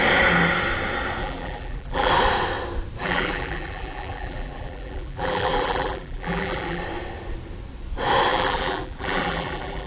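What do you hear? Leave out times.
A woman's slow, deep breathing as she holds a yoga stretch.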